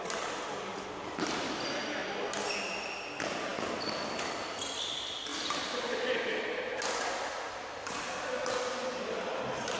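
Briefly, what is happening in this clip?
Echoing sports-hall sounds.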